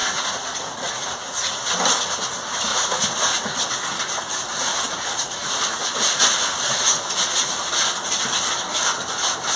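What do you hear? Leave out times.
Twenty-day-old puppies' paws and claws scrabbling and pattering on cardboard sheets and concrete, a steady scatter of small ticks and rustles.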